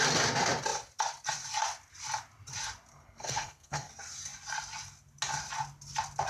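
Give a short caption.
Wooden spoon stirring and scraping dry rice grains around a nonstick frying pan as they toast in oil, in repeated irregular strokes.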